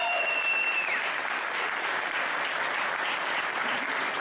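Audience applauding steadily, with a long drawn-out shout in the first second.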